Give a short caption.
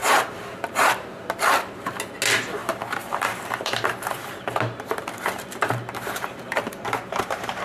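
Cardboard hockey card hobby box being opened by hand: flaps and box rubbing and scraping, and the card packs slid out and set down on the table, in a series of short, irregular scrapes and taps.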